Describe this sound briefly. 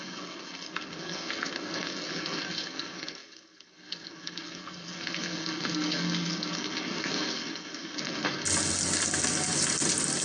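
Potato slices sizzling as they shallow-fry in hot oil in a nonstick pan, with a spatula turning them now and then.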